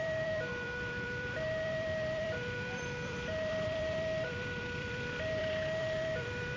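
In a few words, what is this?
level crossing alarm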